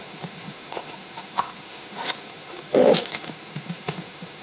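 Sticky white slime with foam beads being scraped and pulled out of a plastic tub by hand: scattered soft sticky clicks and crackles, with one louder noise about three seconds in.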